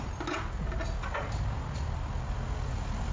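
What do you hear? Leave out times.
Steady low mechanical rumble.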